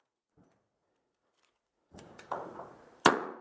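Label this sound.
revolver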